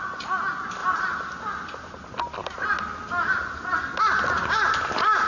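Crows cawing: a run of short, arched calls that grows louder and comes faster over the last second and a half, with a single sharp click about two seconds in.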